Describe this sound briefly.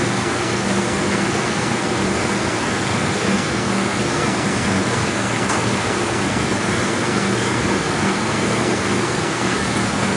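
Large commercial dishwashing machine running with a steady, even rush of noise and a low hum, with a few faint clicks.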